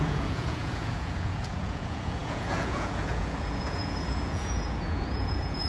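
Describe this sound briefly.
Road traffic.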